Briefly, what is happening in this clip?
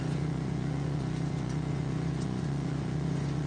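An engine running steadily at idle, with an even, unbroken hum.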